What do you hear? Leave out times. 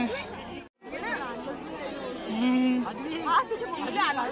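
Several people chatting, voices overlapping.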